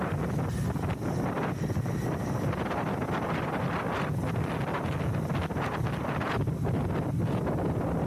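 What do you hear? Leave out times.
Heavy wind buffeting on the microphone while riding a Royal Enfield Continental GT 650, with the bike's 648 cc parallel-twin engine running steadily beneath it at cruising speed.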